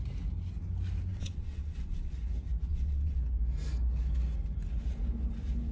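Hands handling a soft tortilla wrapped around chicken close to the microphone, giving light rustling and scraping crackles, over a steady low rumble inside a parked car.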